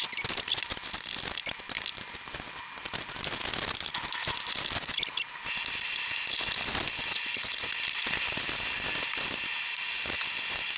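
Cardboard boxes and plastic packaging being opened and handled: a dense, crackling rustle of cardboard and plastic wrapping, broken by sharp clicks and knocks as parts are taken out and set down on a wooden table.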